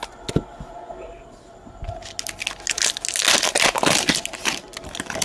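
Foil trading-card pack wrapper being torn open and crinkled by hand: a burst of dense crackling starting about one and a half seconds in, loudest in the middle and dying away just before the end, after a couple of faint taps.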